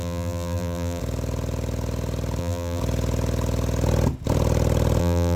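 A pair of Sundown Audio U-6.5" subwoofers played in free air at high power on a 20 Hz test tone, cones at long excursion, giving a steady low drone with many overtones. About four seconds in it cuts out for an instant, then comes back slightly louder.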